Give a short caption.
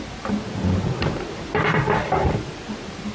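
Light scattered clicks and knocks of a plastic snake-rack tub being handled.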